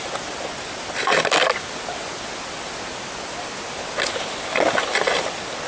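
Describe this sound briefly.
Leaves and twigs rustling and crackling as someone pushes through dense brush.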